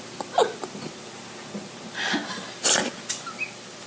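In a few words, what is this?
breathing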